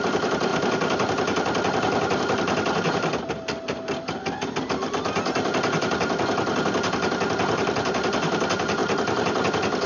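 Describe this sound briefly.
Brother PE800 single-needle embroidery machine stitching a design at a fast, steady rate.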